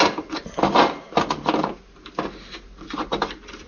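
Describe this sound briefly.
Small metal parts and a wrench clicking, clinking and knocking as a Lombardini engine's throttle control lever assembly is worked apart by hand.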